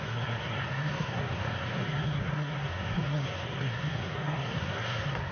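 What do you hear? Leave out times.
Yanmar rice combine harvester running steadily as it cuts and threshes standing rice: a continuous low engine drone.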